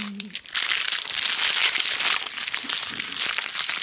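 Crinkling and rustling of trading-card pack wrappers being handled and opened, full of small crackles. A sung "ding" tails off in the first half second.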